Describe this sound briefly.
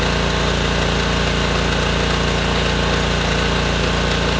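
Gas-engined DeWalt pressure washer with a Honda engine running steadily at a constant speed, powering a hydro jetter that is clearing buildup from a kitchen drain line.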